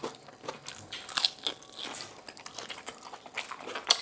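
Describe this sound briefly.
Close-miked eating of crispy fried chicken: irregular sharp crunches as the fried coating is bitten, with chewing and the meat being pulled apart by hand.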